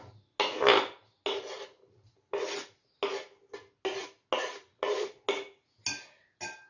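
Kitchen knife blade scraping across a wooden cutting board, pushing diced boiled carrot into a bowl in repeated short strokes, about two a second, quicker near the end.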